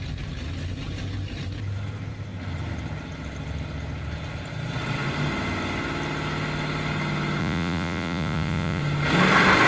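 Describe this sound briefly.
Two V8 pickup truck engines, a Ford against a Chevy, in a truck tug-of-war pull through open headers.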